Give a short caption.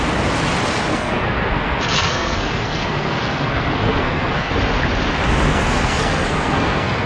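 Waves in a tidal pass: a steady rush of rolling, breaking water.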